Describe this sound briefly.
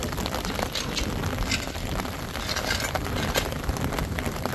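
Steady rain falling on wet ground, with scattered knocks and clatters as pieces of wood and rubble are picked up and moved.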